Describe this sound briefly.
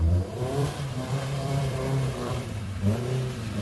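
Engine of a small Mitsubishi Pajero 4x4 revving up and down as the vehicle climbs a muddy dirt track under load.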